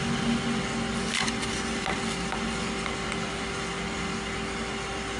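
A few sharp light clicks and taps from a small glass shot glass being handled over a paper plate, the clearest about a second and a half and one and a half seconds in, over a steady low hum.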